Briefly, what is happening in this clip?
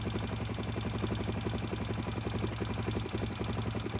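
Husqvarna 610's single-cylinder four-stroke engine idling steadily.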